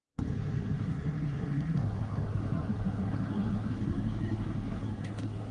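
Pickup truck engine idling steadily, with an even low rumble.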